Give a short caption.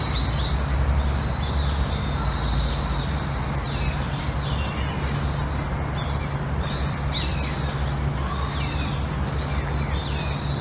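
Small birds chirping and twittering in many short, quick notes, over a steady low background rumble.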